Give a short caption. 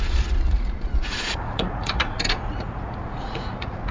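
A hand ratchet fitted with a Phillips bit clicks in short, irregular runs as a screw is driven into a solar panel's mounting bracket.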